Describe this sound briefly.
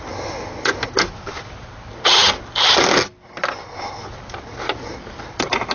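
Milwaukee cordless impact driver run in about half a dozen short bursts, driving bolts down on a Jeep's air intake, with clicks and clatter of the socket and parts in between.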